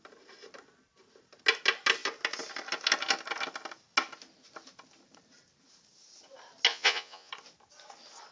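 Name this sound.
plastic toys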